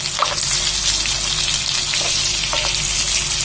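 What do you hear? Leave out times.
Red fish fillets sizzling and crackling in a pan of bubbling butter and sunflower oil, the fat being spooned over the fish. A few sharp clicks of the metal basting spoon against the pan.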